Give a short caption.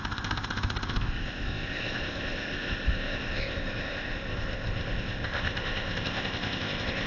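Two-wheel power tiller's single-cylinder diesel engine running steadily, pulling a trailer loaded with rice sacks through wet paddy stubble.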